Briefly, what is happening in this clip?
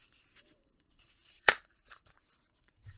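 Hard plastic clicks as the foot of a Hasbro Mech Strike Captain America mech suit toy is pushed onto its leg.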